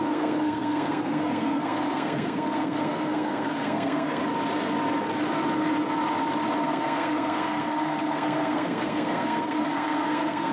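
A fishing boat's motor running steadily at speed, a constant drone holding one pitch, under the rush of wind and water spray as the boat moves across the bay.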